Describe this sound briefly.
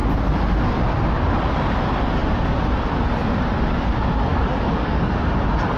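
Steady road traffic on a multi-lane city street: cars driving past with a continuous rumble of tyres and engines.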